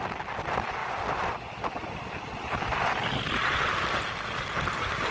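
Rumble of a passenger train coach running along the track, heard from an open window with wind buffeting the microphone. The hiss grows stronger about halfway through.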